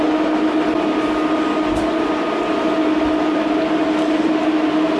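Steady electric hum with a fan-like hiss from the induction hob heating a pot of simmering soup. There is a faint low knock about one and a half seconds in.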